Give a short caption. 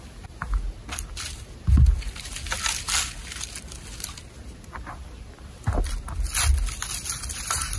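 Dry sticks and branches rattling and crackling as they are gathered from a pile and stacked into a shallow earth pit.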